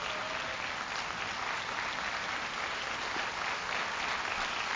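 Audience applauding, a steady dense patter of many hands clapping that grows slightly louder.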